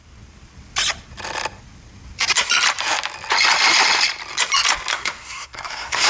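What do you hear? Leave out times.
Bubble wrap popping and crackling.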